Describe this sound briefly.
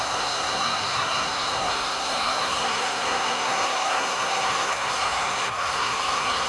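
Handheld hair dryer running steadily on its high setting, used as a makeshift vacuum that draws paper scraps into a cut plastic bottle fitted over it.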